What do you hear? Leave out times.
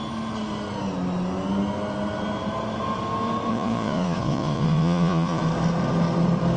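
CVR(T) light tracked armoured vehicle's engine driving past on the road, its pitch rising and falling again and again as it accelerates and changes gear.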